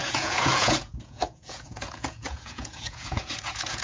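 Cardboard trading-card box being opened by gloved hands. A scraping rustle of the flap being pulled loose lasts about the first second, followed by lighter scrapes and taps of cardboard.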